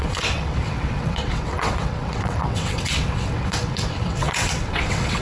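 Paper instruction leaflet being unfolded and leafed through: scattered short rustles and crinkles, the loudest a little before four and a half seconds in.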